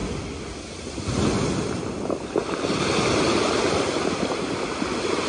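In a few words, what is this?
ocean waves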